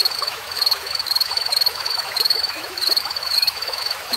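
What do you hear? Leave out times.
Nature ambience.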